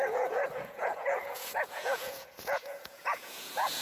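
A dog barking and yipping in quick, short, pitched calls, about three a second.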